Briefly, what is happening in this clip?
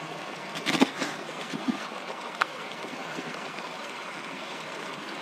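Shallow stream running steadily, its water washing through an aluminium sluice box.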